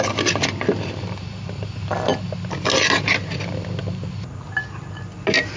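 Boiled chickpeas and kidney beans tumbling into a clay pot from a bowl: a string of short clatters and knocks, the longest a rattling patter about three seconds in.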